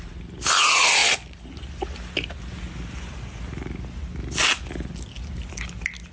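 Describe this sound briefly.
A black cat gives a loud, harsh yowl that falls in pitch.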